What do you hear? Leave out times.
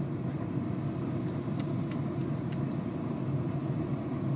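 Steady low hum of a pellet smoker's fan running, with a few faint light taps.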